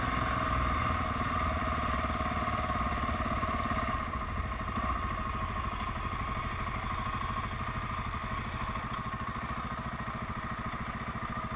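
Dual-sport motorcycle engine running steadily as the bike rides along a dirt road, easing off and quieter after about four seconds as it slows to a stop.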